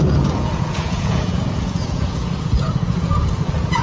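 Swaraj 744 XT tractor's three-cylinder diesel engine idling steadily, with a single thump near the start.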